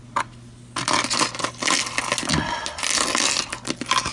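Pieces of metal costume jewelry clinking and rattling against each other as they are handled and sorted: a couple of single clicks, then a busy run of clinks starting about a second in.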